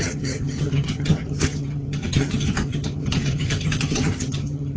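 Typing on a computer keyboard: a run of irregular key clicks that thins out and stops about four and a half seconds in.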